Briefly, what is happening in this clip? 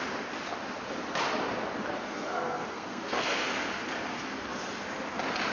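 Ice hockey game in an indoor rink.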